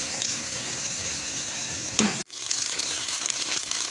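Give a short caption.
Batter-coated potato cutlets shallow-frying in hot oil: a steady sizzle with scattered crackles and pops.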